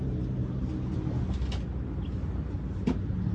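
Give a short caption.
A steady low mechanical rumble with a hum.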